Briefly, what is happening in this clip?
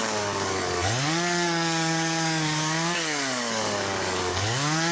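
Small chainsaw idling.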